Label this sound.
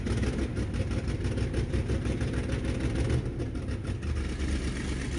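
car engine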